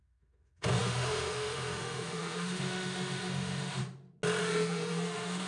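DEWALT 20V cordless impact driver driving screws: a steady rattling run of about three seconds starting about half a second in and winding down, then a second run after a brief pause.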